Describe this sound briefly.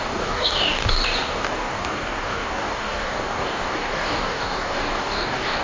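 Small birds calling.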